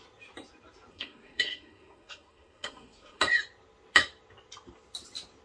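Metal knife and fork clinking and scraping on a plate while eating: irregular sharp clicks, the loudest about three and a half seconds in, over a faint steady hum.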